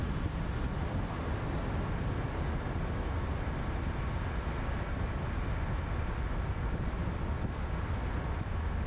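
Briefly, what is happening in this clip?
A car driving on a highway: steady engine and tyre road noise.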